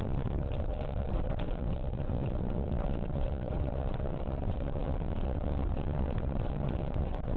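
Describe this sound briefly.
Heavy, steady wind rumble and rolling noise on a camera microphone while riding a bicycle along an asphalt path, with small rattling clicks throughout.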